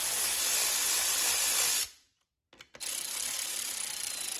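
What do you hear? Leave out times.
Handheld power tool spinning a socket on a long extension, running in the mounting bolts of a new clutch master cylinder.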